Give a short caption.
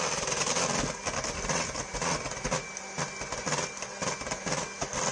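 Red KitchenAid electric hand mixer running steadily, its twin wire beaters churning thick cake batter as an egg is beaten in. A steady motor hum and whine are heard, with rapid rattling and ticking from the beaters against the stainless steel bowl.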